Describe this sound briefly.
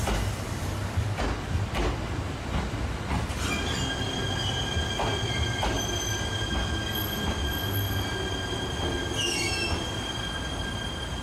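JR East E127 series electric train rolling past as it pulls in, its wheels knocking irregularly over rail joints.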